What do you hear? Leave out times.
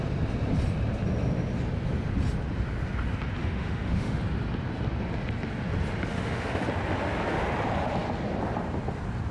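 Freight train cars rolling past: a steady rumble and rattle of steel wheels on rail.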